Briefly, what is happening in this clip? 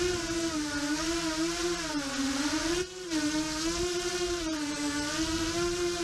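An EMAX Nighthawk 250 quadcopter's brushless motors (EMAX MT2204-2300KV) whine with the propellers.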